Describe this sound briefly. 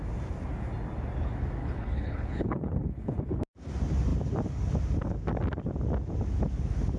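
Wind buffeting a camera microphone outdoors.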